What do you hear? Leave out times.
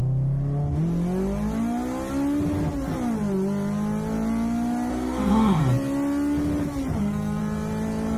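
Toyota AE86's 4A-GE four-cylinder engine revving hard through several gear changes as heard from the driver's seat, the pitch climbing and dropping sharply at each shift, with a lot of intake noise.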